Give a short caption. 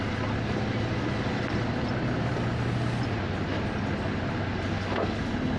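Jeep Wrangler Rubicon's engine running steadily at low speed on a dirt trail.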